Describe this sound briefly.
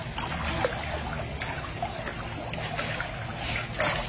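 Small splashes and trickling water from a baby kicking and paddling in a swimming pool, over a steady low hum.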